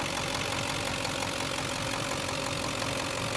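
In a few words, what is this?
diesel engine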